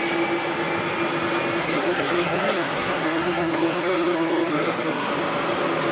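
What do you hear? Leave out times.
Boeing 767 jet engines running at taxi power.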